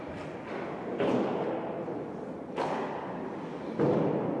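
Three hard thuds from play in a team game, echoing in a large indoor hall, each a second or more apart; the last is the loudest.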